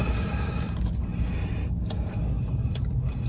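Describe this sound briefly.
A person chewing a mouthful of fried chicken and glazed donut sandwich.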